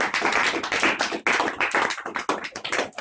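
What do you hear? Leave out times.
Small audience applauding.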